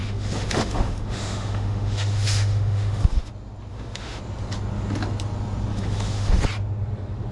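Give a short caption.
Plastic drink bottles and their shrink-wrap being handled and set onto metal store shelving: crinkling plastic and frequent sharp clacks and knocks, over a steady low hum.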